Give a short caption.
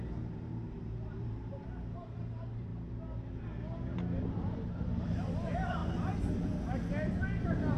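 A car engine idling steadily, with people talking around it.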